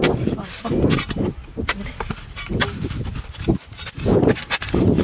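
Flat-bladed steel digging bar striking and prying into dry, hard-baked earth: a run of irregular knocks with crumbling soil and clods falling between them.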